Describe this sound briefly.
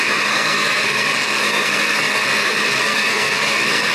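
Red Oster countertop blender running on high, puréeing soaked chilaca chiles with garlic and onion into a thick red sauce.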